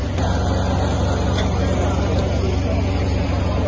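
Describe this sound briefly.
Steady, deep engine rumble of vehicles and heavy rescue machinery, with voices mixed in, over several clips cut together; the sound changes abruptly at each cut.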